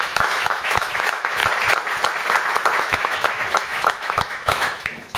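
Audience applauding: a dense patter of many hand claps that starts suddenly and dies away near the end.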